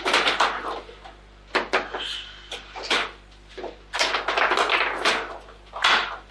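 Table football in play: hard clacks and knocks from the ball being struck by the rod figures and hitting the table, coming in irregular clusters. The sharpest hit comes about five and a half seconds in.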